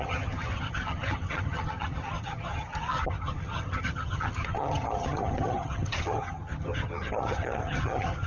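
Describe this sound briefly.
Dogs wrestling in play, panting.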